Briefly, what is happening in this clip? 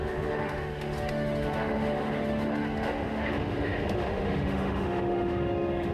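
Quadcopter drone's propellers buzzing steadily, several close pitches drifting slightly up and down.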